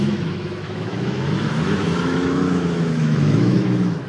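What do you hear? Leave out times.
Several dirt-track race cars' engines running and revving together, their pitches rising and falling as they accelerate and lift around the track.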